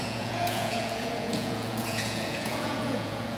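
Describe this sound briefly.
Badminton rally: several sharp racket hits on the shuttlecock and brief squeaks of shoes on the court floor, over a steady low hum and faint background chatter.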